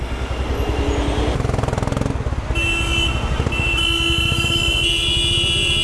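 Motorcycle engine running and revving up as the bike pulls away from a stop in traffic, with a steady high tone joining in about two and a half seconds in.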